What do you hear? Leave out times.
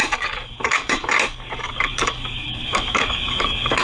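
Hard plastic clicks and clacks of a Playmobil toy garbage truck and its yellow bin being handled: the bin is hooked onto the rear lift, tipped and unclipped. Irregular sharp clicks.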